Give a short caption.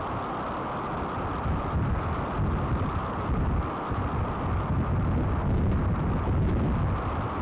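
Storm wind blowing hard across an outdoor eagle-nest camera's microphone.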